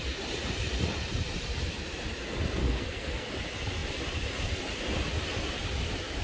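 Strong sea wind buffeting the microphone in a gusty rumble, with ocean surf breaking behind it; the gusts grow louder near the end.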